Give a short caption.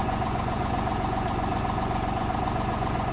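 Car engine idling steadily, an even hum that does not rev or change.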